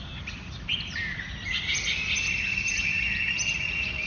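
Birds chirping and calling, with short high chirps scattered throughout. A long steady high note is held for about three seconds from around one and a half seconds in, over a low ambient rumble.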